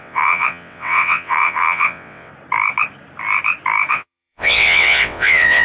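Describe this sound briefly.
A frog croaking in short pulses, grouped in quick pairs and triples.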